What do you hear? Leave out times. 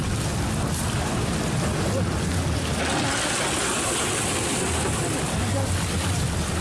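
Outboard motors of small aluminium motorboats running close by, a steady low hum under wind on the microphone and water noise.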